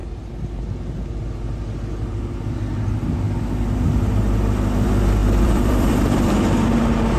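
InterCity 125 High Speed Train's Class 43 diesel power car approaching and passing close along the platform. Its engine drone and the rumble of the train grow steadily louder, peaking about five seconds in.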